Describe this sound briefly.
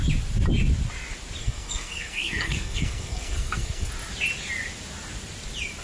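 Birds chirping and calling in short, repeated chirps.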